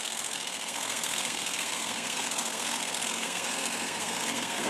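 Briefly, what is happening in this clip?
Two Top Dragster engines running loud at the starting line.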